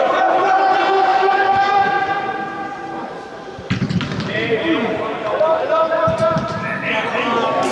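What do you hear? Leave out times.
Football players shouting and calling to each other on an indoor pitch, their voices echoing in the large hall, with a few thuds of the ball being kicked.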